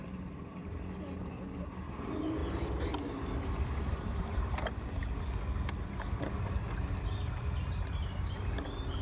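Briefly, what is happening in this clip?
Small electric winch motor on a radio-controlled toy tow truck running steadily as it hauls a toy Jeep out of a river on its cable.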